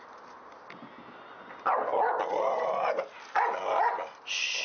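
Dog barking: quiet for the first two seconds, then a long run of loud barks and a shorter run after it, with a brief hiss near the end.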